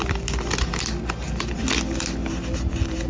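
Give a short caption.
Clear plastic binder pocket sleeves crinkling and rustling as nail sticker sheets are slid into them and pressed flat, with irregular sharp crackles.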